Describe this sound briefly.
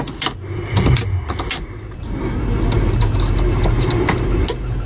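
Sharp metallic clicks and clinks from a Hornady Lock-N-Load AP progressive reloading press as a brass pistol case that has just been charged with powder is worked in the shell plate and pulled out.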